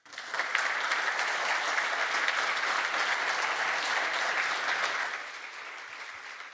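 Audience applauding: many people clapping together, starting abruptly and dying away over the last couple of seconds.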